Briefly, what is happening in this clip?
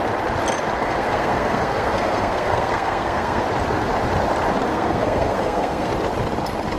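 1-inch-scale live steam Pacific locomotive running on its miniature track, a steady rush of running noise from the engine and riding car on the rails.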